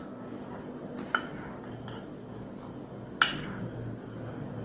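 Metal teaspoon clinking against the bowls while flour is spooned into a stainless steel mixing bowl: two sharp clinks, the second louder, with soft scraping between.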